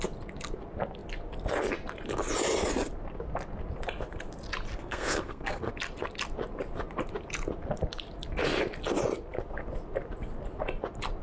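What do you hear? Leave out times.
Close-miked mouth sounds of eating chili-sauced braised meat: wet smacking, biting and chewing clicks throughout, with several longer, louder sucking sounds as the sauce and flesh are pulled off the piece.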